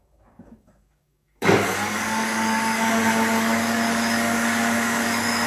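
High-speed countertop blender switched on about one and a half seconds in after a few faint knocks from the lid being seated: the motor comes up to speed at once and runs with a steady loud whir and whine, blending greens, fruit and too little water into a thick green smoothie.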